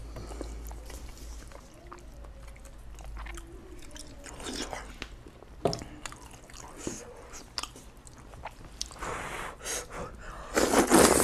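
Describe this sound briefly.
Close-up eating sounds: wet chewing and biting of braised pork belly, and loud slurping of noodles.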